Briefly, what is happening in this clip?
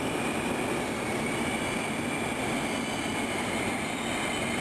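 Passenger train rolling along the track, heard from on board: a steady rumble of the wheels and running gear.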